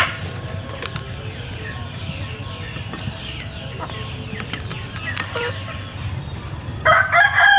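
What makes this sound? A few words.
rooster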